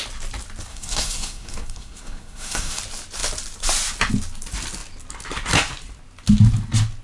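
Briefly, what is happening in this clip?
A sealed box of trading cards being unwrapped and opened: wrapping tearing and crinkling in short scratchy strokes.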